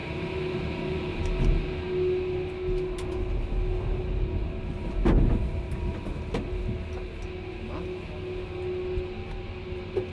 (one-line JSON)
{"title": "Luftseilbahn Wasserfallen nach Waldenburg Baselland", "date": "2011-06-12 16:12:00", "description": "Seilbahn Wasserfallen nach Waldenburg, Einstieg laufend", "latitude": "47.37", "longitude": "7.70", "altitude": "922", "timezone": "Europe/Zurich"}